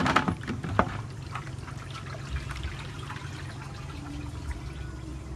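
Water splashing and sloshing around a person wading waist-deep and pushing a large floating plastic jug; the loudest splashes come about half a second in, then it settles to softer lapping and trickling.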